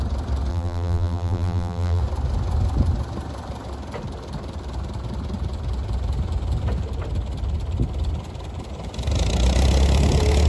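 A vehicle engine idling steadily, with a few light clicks over it. About eight and a half seconds in, a louder rushing noise joins it.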